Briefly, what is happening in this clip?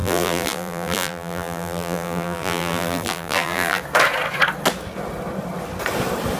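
Skateboard wheels rolling over smooth concrete, broken by repeated sharp clacks of the board popping and landing.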